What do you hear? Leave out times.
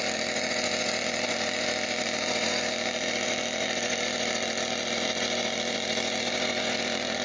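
Small petrol engine of a portable firefighting water pump running steadily at a constant speed.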